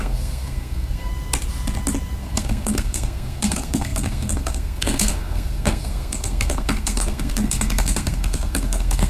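Typing on a computer keyboard: a quick, uneven run of key clicks that starts about a second in.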